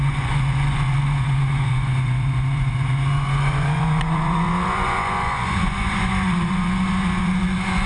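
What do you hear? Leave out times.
Yamaha R1's inline-four engine under way.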